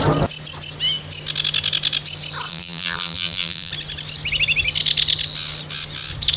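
Sedge warbler singing: a fast, jumbled run of chattering notes, buzzes and trills that tumble out one after another.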